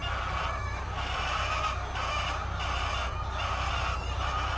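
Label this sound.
chicken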